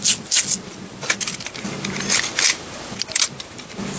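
Black tape being peeled off its roll and wrapped around the end of a pipe, a string of short, irregular crackling rips and rustles, the loudest a little past halfway.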